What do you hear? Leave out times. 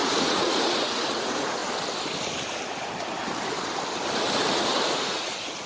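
Small sea waves breaking and washing up a pebble beach.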